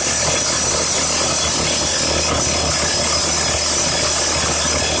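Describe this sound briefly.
Roxar hydraulic drifter rock drill hammering steadily into hard granite, a fast continuous rattle of blows.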